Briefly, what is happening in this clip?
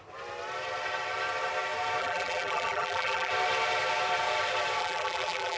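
Steam locomotive whistle of Reading T-1 class 4-8-4 No. 2102, sounded in two long blasts.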